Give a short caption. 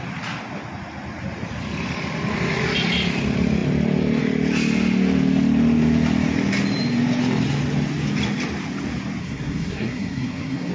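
Road traffic passing.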